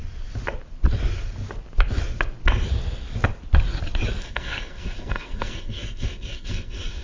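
Wooden rolling pin rolling whole-wheat bread dough on a wooden board: a low rubbing rumble, with several sharp wooden knocks along the way.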